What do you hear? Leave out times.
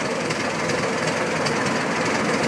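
1920 Ford Model T's four-cylinder flathead engine running steadily, just after starting.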